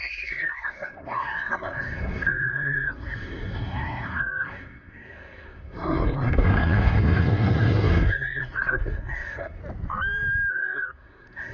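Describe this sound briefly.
Two young women screaming, shrieking and laughing on a reverse-bungee Slingshot ride, in a string of high held screams and short yelps. Between the screams, gusts of wind rush over the microphone as the capsule swings.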